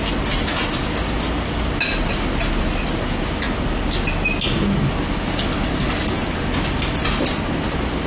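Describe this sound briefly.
Eating sounds: a fork clinking and scraping in a bowl of salad, with chewing and small mouth clicks. There are several sharp clinks.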